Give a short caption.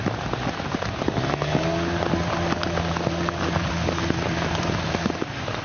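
Heavy rain pattering steadily.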